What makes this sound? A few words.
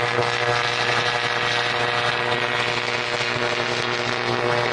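electric arc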